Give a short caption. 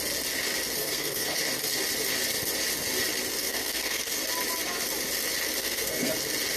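Electric arc of a stick (manual metal-arc) welder burning steadily against sheet metal as a weld is laid.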